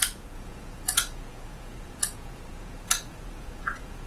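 Computer mouse button clicks: a handful of short, sharp clicks, roughly one a second.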